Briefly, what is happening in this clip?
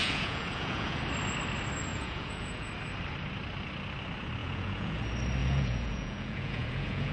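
Street traffic: engines of passing cars and a bus running.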